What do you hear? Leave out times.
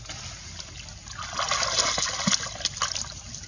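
Pool water splashing and sloshing as long-tailed macaques swim and dive in it.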